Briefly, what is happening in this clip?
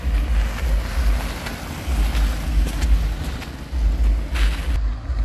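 Gusty wind buffeting the microphone in irregular low rumbles, over a Maruti Suzuki Brezza compact SUV moving slowly on a dirt road.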